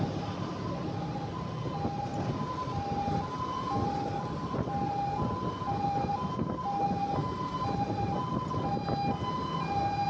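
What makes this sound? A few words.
siren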